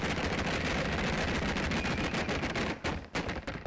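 Clapping close to the microphone, merged into a loud dense rush of noise for about three seconds, then thinning into scattered separate claps.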